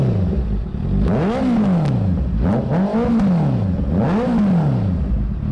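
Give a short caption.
Honda CBR650F's inline four-cylinder engine revved at a standstill: it idles.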